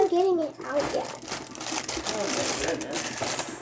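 Packaging being handled, crinkling and rustling for about two seconds, after a brief voice at the start.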